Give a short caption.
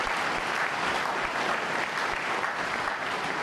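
Audience applauding.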